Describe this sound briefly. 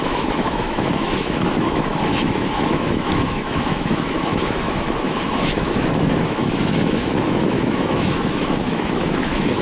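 Mountain bike rolling down a packed-snow track: a steady rush of the tyres over the snow, with many small clicks and rattles from the bike.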